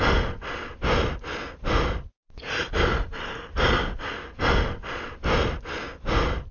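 Rhythmic heavy breathing, short breathy puffs about two a second. The breathing breaks off briefly a little before halfway and stops abruptly near the end.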